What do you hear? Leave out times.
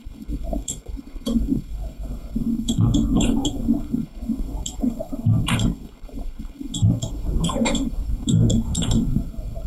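Computer mouse clicking at irregular intervals, often in quick pairs or small clusters, over a faint low background hum.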